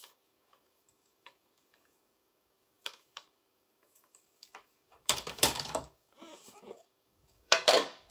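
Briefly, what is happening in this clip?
Plastic parts of a small ultrasonic cleaner being handled.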